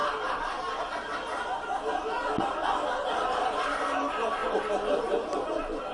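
Several people laughing together, heard through a television's speaker and recorded off the set, with a single sharp click about two seconds in.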